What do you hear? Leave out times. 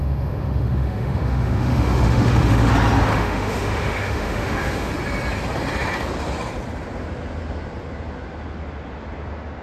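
A Metrolink passenger train, an EMD F125 diesel locomotive with two Bombardier bi-level coaches, passing by.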